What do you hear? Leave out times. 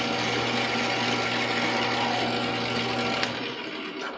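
Metal lathe running at low speed while a twist drill feeds into the spinning workpiece: a steady motor-and-gear drone.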